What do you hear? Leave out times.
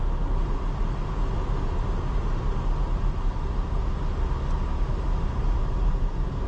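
2024 Porsche Cayenne on the move: a steady, even rumble of road and engine noise.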